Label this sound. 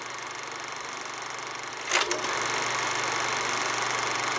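static noise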